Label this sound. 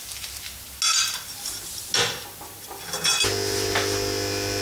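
welder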